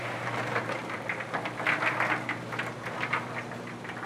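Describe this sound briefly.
Stainless-steel coating drum turning with a steady motor hum while a batch of fried dough twists tumbles and rattles against the steel inside.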